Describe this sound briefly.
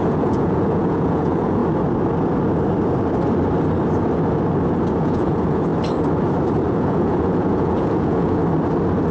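Steady cabin noise of a jet airliner in flight, heard from a window seat: an even rush of airflow and engine noise with no change in level.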